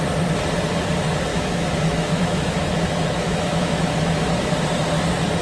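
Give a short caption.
Steady drone heard from inside a glider's cockpit on aerotow: the tow plane's engine and propeller droning ahead, mixed with air rushing over the canopy, unchanging throughout.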